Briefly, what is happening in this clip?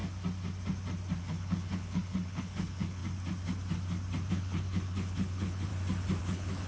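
Passing steam-hauled passenger train with a fast, steady running beat.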